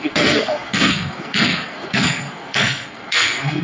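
Footsteps splashing through ankle-deep floodwater at an even walking pace, a little under two steps a second, each a sharp slosh that dies away quickly.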